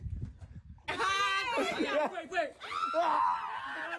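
A man gives a loud, high-pitched scream starting about a second in, as his ear is bitten, then more shrill cries and laughing near the end.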